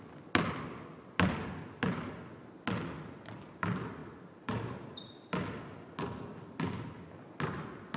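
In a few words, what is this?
basketball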